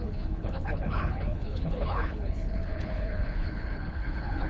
Jing'an District, Shanghai - Line 2(Shanghai Metro)
from Jing'an Temple Station to People's Square Station, Binaural recording, Zoom H6+ Soundman OKM II
23 November, 16:21